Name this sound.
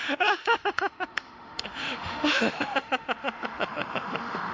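human voice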